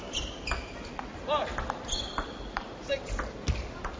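Table tennis rally: the celluloid ball clicking sharply off the paddles and table at an irregular pace, with short squeaks of the players' shoes on the court floor.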